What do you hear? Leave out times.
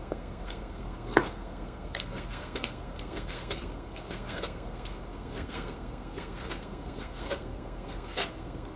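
A kitchen knife cutting raw pork into small cubes on a cutting board: irregular light knocks and clicks as the blade goes through the meat and meets the board, with a few sharper knocks.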